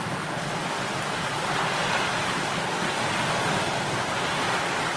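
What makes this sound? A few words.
ocean waves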